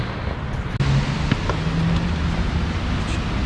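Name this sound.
rushing noise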